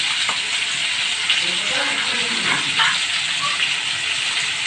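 Potato pieces frying in hot oil in a steel kadai, a steady sizzle.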